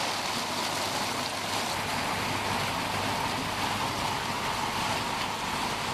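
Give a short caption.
Water falling steadily from a fountain, a loud continuous splashing rush like heavy rain.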